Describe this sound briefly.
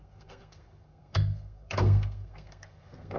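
A few dull thumps and knocks.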